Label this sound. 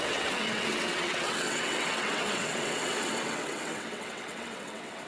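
scooter engine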